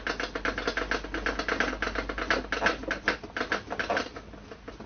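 Screwdriver driving a Phillips screw into the vacuum cleaner's plastic hose carrier: a fast, even run of clicks, about seven a second, stopping about four seconds in.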